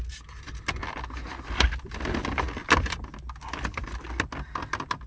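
Irregular plastic clicks and knocks from the climate control switch and dash trim of a 2009 Jeep Wrangler JK being gripped and wiggled by hand to work the switch loose, with sharper clicks about one and a half and two and a half seconds in.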